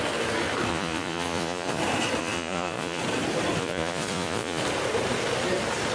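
OO-gauge model trains running on metal three-rail track, a steady rattling rumble, under the background chatter of a crowded exhibition hall.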